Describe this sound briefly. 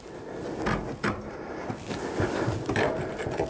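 Knocks and rubbing from handling and adjusting a loft ladder's frame hung in the ceiling opening: a few sharp knocks.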